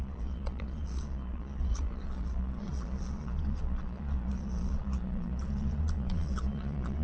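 Close-up biting and chewing of a soft flour-tortilla taco, with scattered small wet mouth clicks, over a steady low hum.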